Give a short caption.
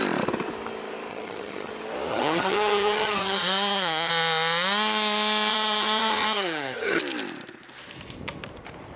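Chainsaw cutting through maple limbs, revving up and down over and over. It holds a steady high pitch in long stretches, and between them the pitch drops away and climbs back.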